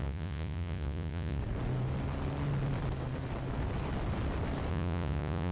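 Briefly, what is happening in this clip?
Quadcopter drone's motors and propellers humming steadily, with wind buffeting the microphone.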